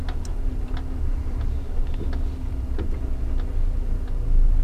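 Truck diesel engine running low in the cab, with a regular ticking about one and a half times a second from the turn-signal relay.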